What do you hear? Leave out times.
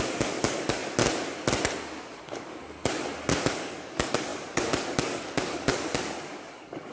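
Aerial fireworks going off overhead.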